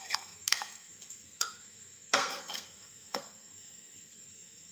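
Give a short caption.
A metal spoon and bowl clinking and scraping against a metal cooking pot as crumbly khoya is scraped onto roasted vermicelli. There are several sharp clinks with short ringing.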